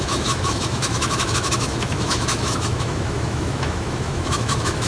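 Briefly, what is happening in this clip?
Paintbrush bristles scratching and dabbing over a canvas with heavy-body acrylic paint, in a quiet run of short, quick strokes.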